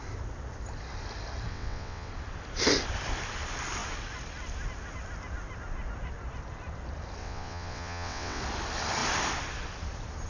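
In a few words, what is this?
ocean waves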